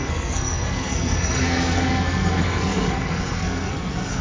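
Steady low rumble of road traffic and car engine heard from inside a car moving in heavy city traffic, with one brief knock about half a second in.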